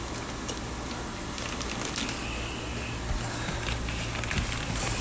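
Plastic fish bags and a cardboard shipping box being handled: scattered crinkles, rustles and light clicks, over a low steady hum.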